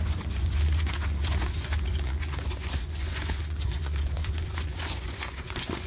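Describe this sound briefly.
Newspaper and puppy pads crinkling and rustling under the paws of month-old rough collie puppies moving about, a steady patter of small crackles and clicks.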